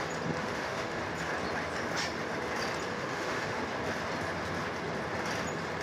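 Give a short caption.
Freight train of open-top hopper cars rolling past at steady speed: a continuous rumble of steel wheels on rail, with a few faint clicks from the wheels passing over the rail.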